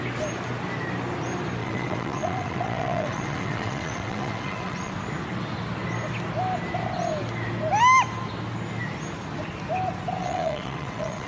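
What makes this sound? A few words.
animal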